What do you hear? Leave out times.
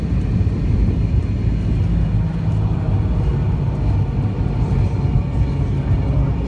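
Jet airliner cabin noise through landing: a steady low rumble of engines and airflow.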